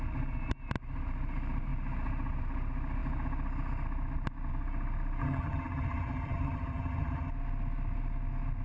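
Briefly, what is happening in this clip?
Motorcycle engine running steadily at road speed, heard from the bike itself along with wind rushing over the microphone.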